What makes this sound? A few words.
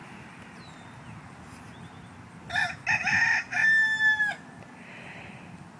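rooster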